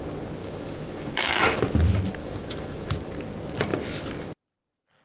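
A knife being laid down and a plastic citrus juicer moved on a kitchen countertop. There is a short, loud clatter about a second in, then a low knock and a few light clicks, and the sound cuts off suddenly.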